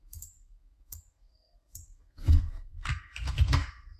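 Computer mouse clicking: a few light single clicks, then a louder run of clicks and knocks in the second half, as shapes are picked from a menu and drawn on screen.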